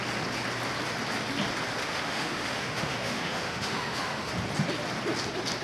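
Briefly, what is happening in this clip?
Audience applauding.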